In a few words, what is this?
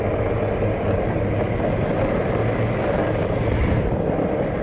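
traffic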